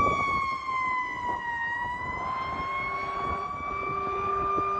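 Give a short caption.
Siren of a 2006 Seagrave fire engine sounding as the engine responds to an alarm call.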